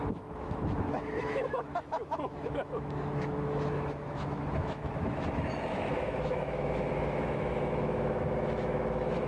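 A motor vehicle's engine running close by: a steady hum that becomes fuller and more even about five and a half seconds in.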